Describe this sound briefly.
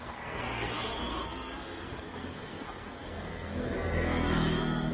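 Road traffic on a rain-wet street: tyre hiss of passing cars.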